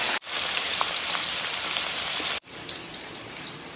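Oil sizzling and crackling in a wok during deep-frying, a dense hiss with scattered pops. It drops out for a moment under half a second in, and past halfway it turns quieter with only sparse crackles.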